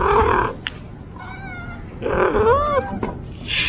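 Domestic cat meowing twice: a short call at the start and a louder, wavering call about two seconds in. Near the end comes a short burst of hiss-like noise.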